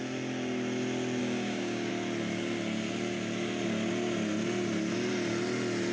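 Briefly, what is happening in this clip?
John Deere super stock pulling tractor's turbocharged diesel engine running flat out under load as it pulls the sled.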